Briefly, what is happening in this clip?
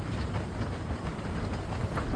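Hurricane winds blowing hard.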